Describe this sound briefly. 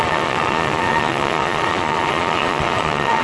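Diamond tool spinning in a granite CNC machine's spindle while an abrasive dressing stick is swept against it: a steady grinding hiss with a steady whine over it. This is the tool being dressed to take the lines out of its diamond face.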